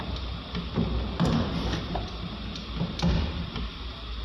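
Sharp knocks and lighter clicks from hands working on a car door with its trim panel removed: two loud knocks, about one and a half seconds in and again just past three seconds, over a steady low hum.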